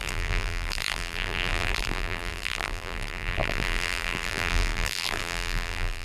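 Sit-on-top kayak paddled through choppy swell: water splashing over the bow and against the paddle in a series of sharp slaps, with wind rumbling on the action camera's microphone. The biggest splash, about five seconds in, is the loudest.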